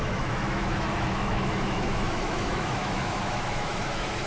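Steady engine hum and road rush of a moving vehicle, heard from inside the cabin.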